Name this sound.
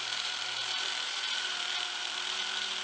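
electric shear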